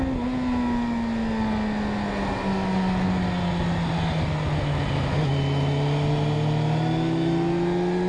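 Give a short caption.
Suzuki Bandit 600's inline-four engine under way on the road. Its pitch climbs as the bike accelerates and sinks as it slows, with a few sudden dips in pitch, over rough low wind and road noise.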